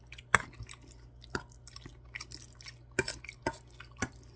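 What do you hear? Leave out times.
Close-up chewing of curry rice mixed with spicy canned tuna, with scattered sharp clicks of a metal spoon scooping and tapping against a stainless steel bowl.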